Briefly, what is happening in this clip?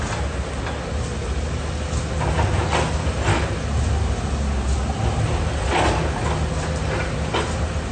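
Caterpillar hydraulic excavator's diesel engine running steadily under load as it digs, with the bucket knocking and clattering against soil and rock several times.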